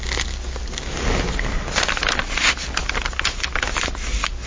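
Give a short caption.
Paintbrush bristles stroking paint onto a flat craft cutout: an irregular run of soft scratchy brush strokes, with occasional rustles of the kraft paper covering the table. A steady low hum runs underneath.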